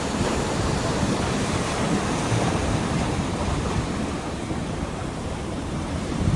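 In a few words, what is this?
wind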